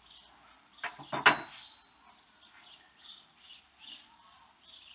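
A few sharp knocks close together about a second in, as the parts of a disassembled bicycle suspension fork are handled and laid on a wooden table. A bird chirps repeatedly and faintly throughout.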